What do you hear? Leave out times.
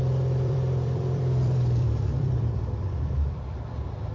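A 1968 Camaro SS's LSX V8, heard from inside the cabin while driving, pulling with a deep, slowly rising engine note.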